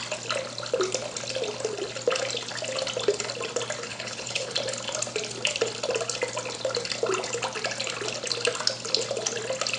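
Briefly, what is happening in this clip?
A thin stream of water from a pipe spout pouring steadily into a goldfish pool, a continuous splashing trickle full of small irregular plinks.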